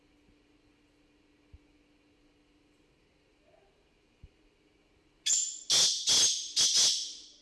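Black francolin calling: a short first note followed by four loud, harsh notes in quick succession, starting a little past halfway and lasting about two seconds.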